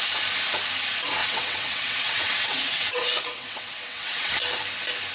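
Mixed vegetables sizzling in hot oil in a wok as they are stir-fried, with sharp knocks of the spatula against the metal pan about once a second. The sizzle drops briefly past the middle.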